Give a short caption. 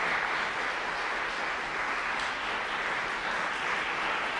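Audience applauding.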